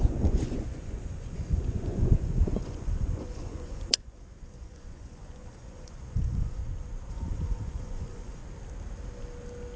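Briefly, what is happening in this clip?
A baitcasting rod cast, with wind and handling buffeting the microphone.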